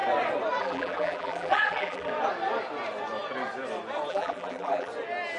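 Several men's voices talking and calling out over one another on a football pitch, with no single voice standing clear.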